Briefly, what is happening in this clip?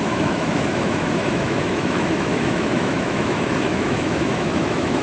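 Swollen forest stream rushing down small rocky cascades: a steady, unbroken noise of churning white water.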